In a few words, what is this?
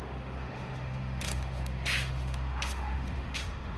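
background noise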